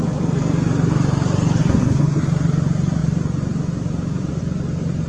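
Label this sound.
vehicle engine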